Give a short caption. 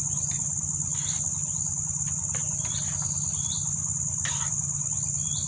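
Steady, high-pitched insect chirring from the surrounding grass, with a few faint clicks of a metal spoon stirring in a small metal pot.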